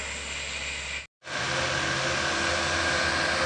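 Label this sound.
truck engine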